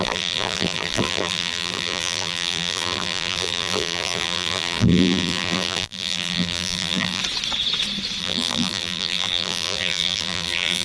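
Small knife cutting and prising button mushrooms out of the forest soil: soft scrapes, small clicks and the rustle of dry leaves and loose earth. There is a single low thump about four and a half seconds in.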